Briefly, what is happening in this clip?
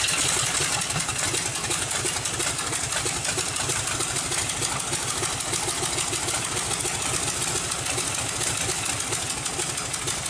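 Polikarpov Po-2's five-cylinder Shvetsov M-11 radial engine being started.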